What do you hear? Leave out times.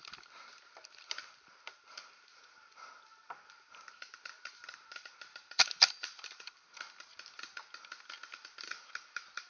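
Magfed paintball marker firing close by in about six short bursts of two to four shots, over a steady scatter of fainter shots from other markers around, with a faint steady high tone underneath.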